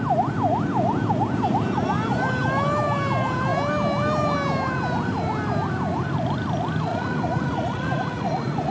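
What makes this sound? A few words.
ambulance siren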